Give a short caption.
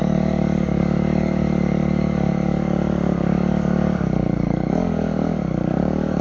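Honda CRF250 four-stroke single-cylinder dirt bike engine through a DEP System 7 exhaust.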